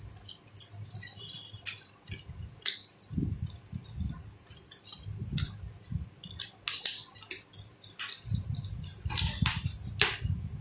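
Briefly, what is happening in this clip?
Close-up eating sounds of chicken curry being chewed off the bone by hand: wet smacking and sucking clicks, with stretches of heavier chewing.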